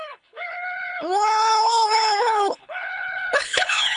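A man's high-pitched wailing cries. A few short wails come first, then one long held wail of about a second and a half in the middle, then more broken cries near the end.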